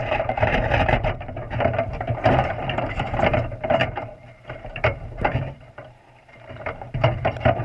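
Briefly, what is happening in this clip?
Underwater sound picked up by a camera in its waterproof housing inside a crab trap: continuous muffled rattling, knocking and scraping as the trap and its wire bait holder are jostled by a sea lion tugging at the salmon-head bait, with two brief lulls.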